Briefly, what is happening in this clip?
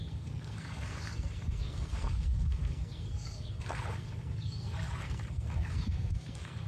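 Lakeside ambience.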